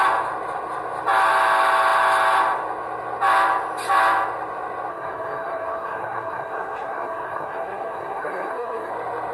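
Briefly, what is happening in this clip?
Soundtraxx Tsunami 2 EMD sound decoder in an HO-scale Athearn Genesis MP15AC model locomotive, playing through small cube speakers: a steady simulated diesel engine drone.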